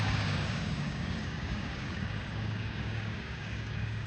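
A school bus driving along a road: a steady low engine hum with road noise, growing slightly fainter as the bus pulls away.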